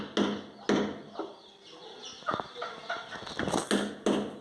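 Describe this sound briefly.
Knife chopping raw chicken pieces on a wooden cutting board.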